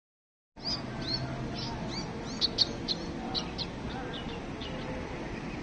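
Sparrows chirping: a quick run of short, high chirps that starts abruptly about a second in and thins out after a few seconds, over a steady low background hum.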